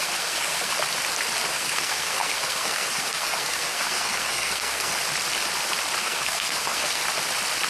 Śródmieście Północne, Warszawa - Fontanna Teatr Lalka
Fontanna Teatr Lalka w Pałac Kultury i Nauki, Warszawa